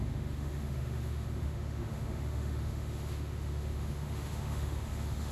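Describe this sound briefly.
Vehicle-mounted train horn's air compressor running on without stopping as it refills the air tank after a honk: a steady low hum over the engine and road noise of the moving vehicle. It is slow to fill the tank in the cold.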